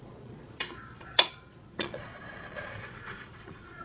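Dishes clinking as a plate holding a soup bowl is handled: three sharp knocks, the loudest about one and a half seconds in, ringing briefly.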